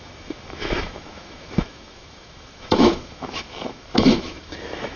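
Flat hand tamper striking a crushed-granite paver base: a few light knocks, then two solid thuds about three and four seconds in.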